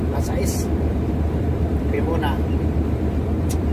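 Steady low drone of a truck's engine and road noise heard inside the cab while cruising at highway speed.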